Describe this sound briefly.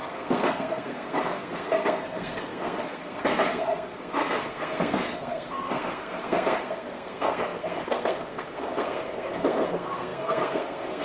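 Kintetsu electric train running along the track.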